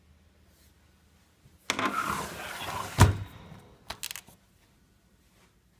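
Handling noise close to the microphone: rustling and scraping for about a second and a half, then a sharp knock, then a few light clicks.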